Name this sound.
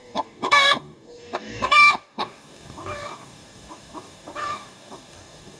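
chicken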